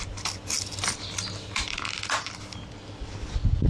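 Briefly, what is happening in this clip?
A small knife is handled in a thick leather sheath.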